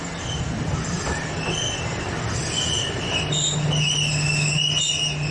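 Wheels of a Keifuku (Randen) electric railcar squealing as it pulls in alongside the platform, high wavering tones that grow loudest in the second half. A steady low hum from the car joins in about three and a half seconds in and stops near the end.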